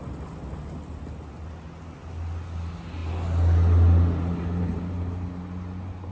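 A motor vehicle passing close by on the street: a low engine rumble that swells to its loudest about three and a half seconds in and then eases off, over steady traffic noise.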